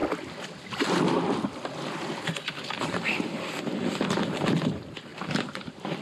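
Black Pike 5.0 inflatable packraft being paddled in and run aground on a pebble bank: water splashing, the hull rubbing over stones, and a run of sharp clicks and crunches of pebbles as the paddler gets out onto the gravel.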